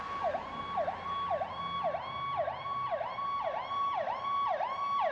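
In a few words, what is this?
ambulance siren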